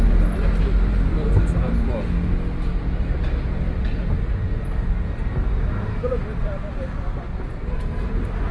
Ji'nan Road, Shanghai - Walking on the street
Walking on the street, About to be completely demolished the old community, Binaural recordings, Zoom H6+ Soundman OKM II